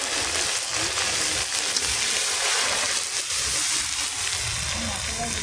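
Chopped tomatoes sizzling in hot mustard oil with cumin seeds in a kadai, a steady sizzle that eases near the end.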